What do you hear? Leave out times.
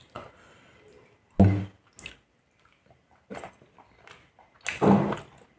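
Wet chewing and lip-smacking sounds of a man eating by hand: a handful of short separate mouth noises with quiet gaps between them.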